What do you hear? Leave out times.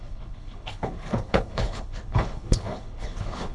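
Cardboard box parts and a foam insert being handled on a table: a run of scrapes, rustles and light taps.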